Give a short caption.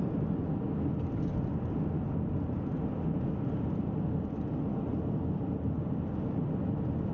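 Steady road and engine noise of a car cruising at constant speed, heard from inside the car: a low tyre rumble and drone.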